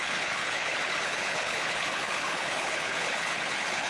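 Steady engine noise of an idling truck.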